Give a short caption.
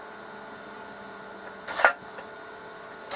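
Cordless drill driving screws through a pine board into a chipboard bed in short bursts: four brief whirs.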